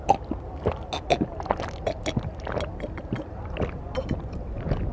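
People drinking coconut water straight from fresh green coconuts: an irregular run of soft gulps, sips and small clicks.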